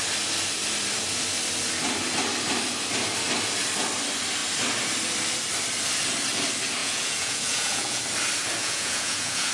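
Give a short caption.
Hypertherm-powered CNC plasma torch cutting sheet metal: a loud, steady hiss of the plasma arc.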